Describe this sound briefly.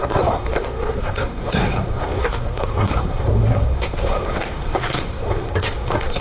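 Close-miked eating: biting and chewing spicy whole chicken curry with rice, a string of short crunchy clicks and chewing sounds.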